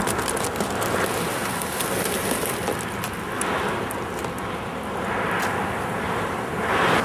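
Outdoor ambient noise: a steady hiss with scattered small clicks and a few soft swells.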